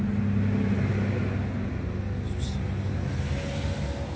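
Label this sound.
vehicle engine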